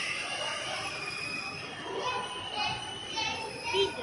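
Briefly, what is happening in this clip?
Children's voices and general chatter, high-pitched and fairly faint, over the background hum of a busy mall.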